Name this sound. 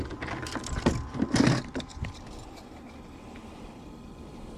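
boat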